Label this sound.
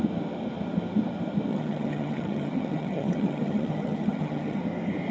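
background noise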